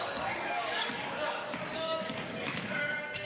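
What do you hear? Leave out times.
A basketball dribbled on a hardwood gym floor, its bounces in quick repeated strikes, over steady background voices in the gym.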